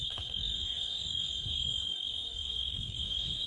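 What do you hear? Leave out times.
Steady, high-pitched chorus of crickets and other insects chirring in the sagebrush. Gusts of low rumble from wind on the microphone come and go.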